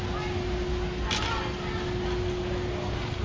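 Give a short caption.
Warehouse-store ambience: a shopping cart rolling over a concrete floor with a low rumble, under a steady hum, with faint chatter from other shoppers and a few light clicks.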